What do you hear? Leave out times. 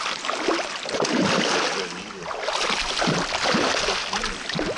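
Hooked coho (silver) salmon thrashing at the water's surface: a run of irregular splashes and slaps.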